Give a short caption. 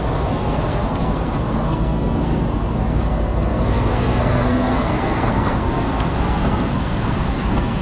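Road traffic passing close by: car and lorry engines running.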